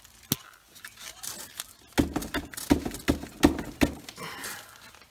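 A 17 mm box wrench being worked on the oil drain bolt of a Yamaha Raptor 660 ATV to break it loose: a single click, then a run of six sharp knocks about a third of a second apart.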